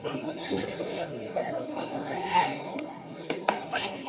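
Many overlapping voices of spectators and players chattering and calling out. There are two sharp knocks close together about three and a half seconds in.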